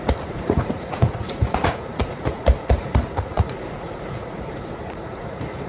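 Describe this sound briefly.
Hands pressing and patting sourdough bread dough flat on a countertop, pushing out the air bubbles.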